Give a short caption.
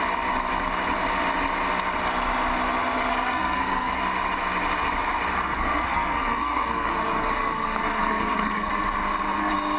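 Onboard sound of a motorcycle at speed: the engine running under a heavy rush of wind.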